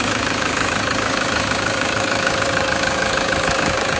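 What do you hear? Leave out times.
Toyota Hilux four-cylinder D-4D turbo-diesel engine idling steadily, heard from over the open engine bay.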